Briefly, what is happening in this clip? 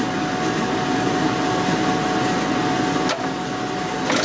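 Two-stroke outboard motor running with its cowling off.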